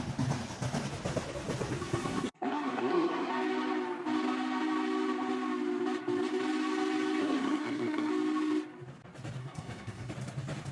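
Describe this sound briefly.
Steam locomotive working hard, a loud rumbling exhaust.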